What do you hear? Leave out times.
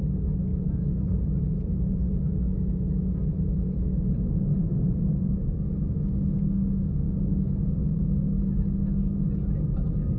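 Inside the cabin of an Airbus A320 taxiing onto the runway: a steady low engine drone with rumble from the wheels.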